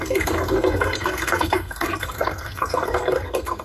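White vinegar poured from a bottle into the clear plastic water tank of a steam generator iron, trickling and splashing into the water already in the tank.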